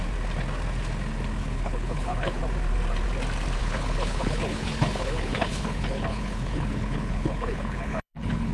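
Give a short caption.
JCB 3DX backhoe loader's diesel engine running steadily under load as the backhoe bucket digs and drags through rock and earth, with scattered knocks of stones.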